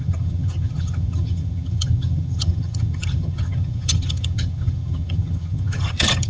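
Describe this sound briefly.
Light clicks and taps of small phone parts and flex cables being handled and fitted by hand, over a steady low hum.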